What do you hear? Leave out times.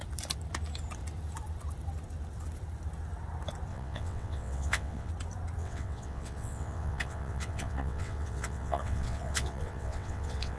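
Hens clucking softly now and then, with scattered sharp clicks over a low steady rumble.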